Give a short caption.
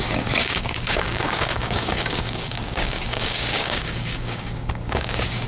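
A sealed cardboard box of 2020 Topps Archives Baseball cards being torn open by hand.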